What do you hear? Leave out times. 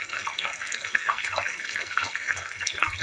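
Chicken wings deep-frying in hot oil in a metal pot: a steady, dense sizzle and crackle of bubbling oil.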